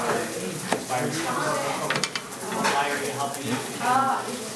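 Kitchen knife cutting through a bundle of Korean wild mountain-green stems on a cutting board, a few sharp knocks of the blade, over a steady sizzle from a frying pan and a voice in the background.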